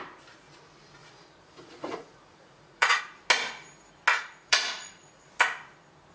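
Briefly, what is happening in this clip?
Claw hammer striking iron nails in a wooden board to knock them out: a long run of sharp, irregular blows.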